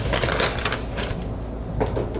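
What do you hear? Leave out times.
Paper rustling and crackling in short bursts as printed sheets are handled and a page of an altered book is turned.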